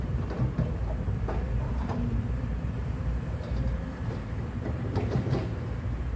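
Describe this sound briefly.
Sumitomo 210 excavator's diesel engine running steadily, with scattered clanks and knocks as it digs.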